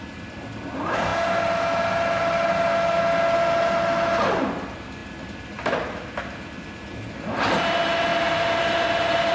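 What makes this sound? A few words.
lathe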